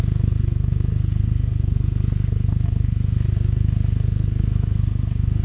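Honda four-stroke outboard motor idling: a steady low hum with a fast, even pulse.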